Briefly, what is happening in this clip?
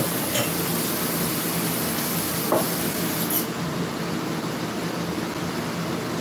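Countertop blender motor running steadily, churning a peach margarita mix with ice.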